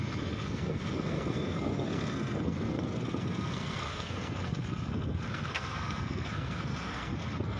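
Motorcycle engine running steadily at low speed, a continuous low rumble.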